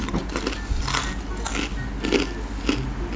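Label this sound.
cracker crunching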